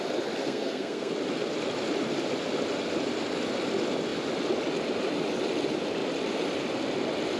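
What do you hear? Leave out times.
Fast, shallow river water rushing over rocks in a riffle, a steady loud rush.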